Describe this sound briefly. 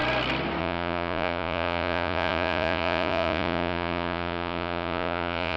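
1956 Farmall Cub tractor's small four-cylinder flathead engine running under way, its pitch rising and falling several times as engine speed changes.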